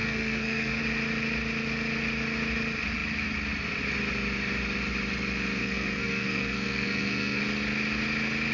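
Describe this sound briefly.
Yamaha R1 sport bike's inline-four engine running at steady revs while riding. Its pitch dips and picks up again several times.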